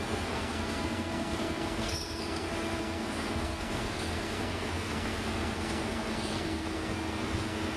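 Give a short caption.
Interior sound of a moving Optare Solo M950 bus: its Euro 4 Cummins ISBe diesel engine and Allison 2100 automatic gearbox running steadily under a constant hiss of tyres on a wet road.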